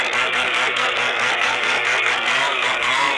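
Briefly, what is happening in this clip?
Two-stroke chainsaw running at high revs under load.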